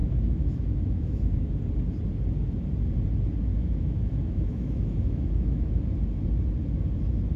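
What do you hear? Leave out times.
Airbus A319 cabin noise on approach: a steady low rumble of the jet engines and airflow over the fuselage, heard from a window seat beside the wing.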